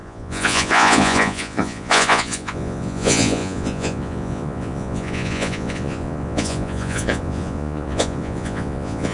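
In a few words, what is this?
firewood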